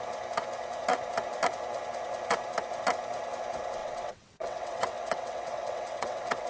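Floppy disk drive working: a steady hum from the spindle motor with irregular sharp clicks from the read/write head stepping, about two a second. The sound cuts out briefly about halfway through.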